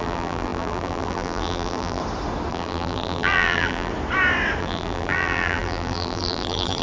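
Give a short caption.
Bird ambience.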